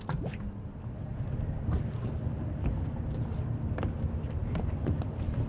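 Low wind rumble on the microphone beside a docked sailboat, with a few faint, light knocks every second or so.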